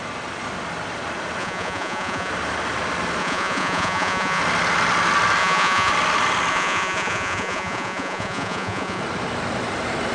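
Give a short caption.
Vehicles passing by.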